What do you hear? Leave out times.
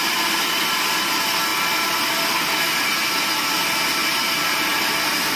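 Large sawmill band saw running steadily while ripping a long wooden plank along its length, a constant noise with faint whining tones over it.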